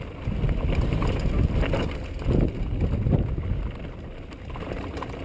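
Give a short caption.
Mountain bike descending a rocky, loose-stone singletrack: wind rumbling on the mounted camera's microphone over the clatter of the tyres and frame on the rocks, with irregular knocks as it rides over stones.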